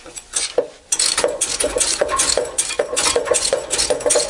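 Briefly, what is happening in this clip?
Hand socket ratchet on an extension clicking as nuts are run down.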